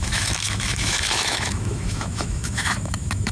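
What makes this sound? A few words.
rustling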